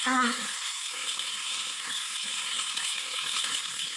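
Battery-powered children's electric toothbrush running while brushing a child's teeth, with a steady rattle; its battery is run down, and it sounds like a tractor.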